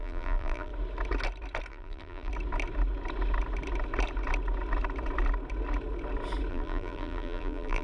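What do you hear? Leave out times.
Mountain bike rolling fast along a dirt trail, heard from a GoPro mounted on the bike: steady tyre rumble and wind buffeting on the microphone, with frequent small clicks and rattles from the bike and camera mount.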